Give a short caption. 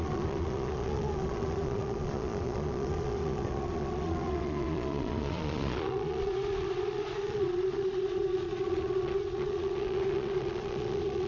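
Electric motors and 7-inch three-blade props of a Source One 7-inch FPV quadcopter (EMAX ECO II 2807 1500Kv motors) humming at a steady pitch in flight, over a rush of air.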